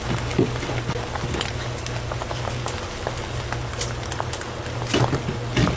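Light clicks and knocks of crepe-making utensils, scattered and irregular, with one sharp knock under half a second in and two louder ones near the end, over a steady low hum.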